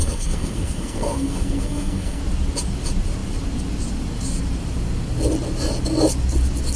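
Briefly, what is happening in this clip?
Felt-tip marker scribbling on paper in quick, short scratchy strokes as it colours in small patches.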